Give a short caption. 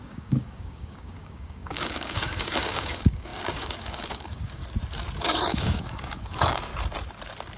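White tissue paper and a clear plastic packing bag crinkling and rustling as a hand digs through them in a cardboard box.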